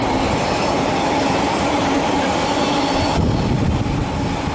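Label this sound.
freight train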